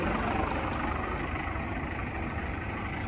Sound effects > Vehicles
final bus 2
hervanta, finland, bus